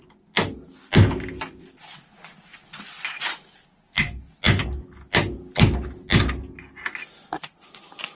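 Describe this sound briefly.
Metal parts and hand tools on an ATV's front suspension knocking and clicking as they are worked loose.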